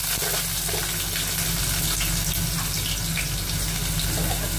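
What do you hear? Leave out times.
Chopped onions sizzling in hot oil in an aluminium pot, with a steel spoon scraping and clinking against the pot as they are stirred.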